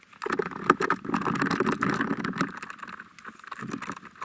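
A plastic split-core current sensor being handled and clipped around a circuit wire in a breaker panel: rustling and scraping of wires and plastic, with many small clicks.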